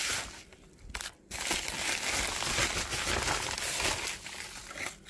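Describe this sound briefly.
Paper packing material crinkling and rustling as it is handled, in uneven stretches with short quieter pauses.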